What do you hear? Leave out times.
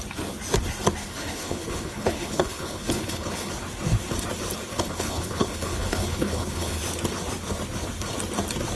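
Wire whisk stirring a dry mix of salt and ground spices in a bowl: a faint, steady gritty rasping with many small ticks.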